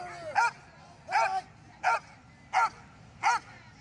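Belgian Malinois barking in a steady run of short, loud barks, about one every 0.7 s, at a threatening decoy, with a man shouting "hey" among the barks.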